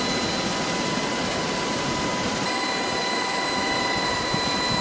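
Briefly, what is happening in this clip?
Steady noise of an HH-60 Pave Hawk helicopter in flight, heard from the open cabin door.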